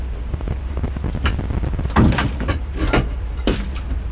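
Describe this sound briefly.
Irregular knocks and clatter of stones and crumbling plaster being pulled from an old rubble-stone wall and falling.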